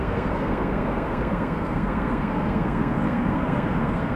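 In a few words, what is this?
jet airliner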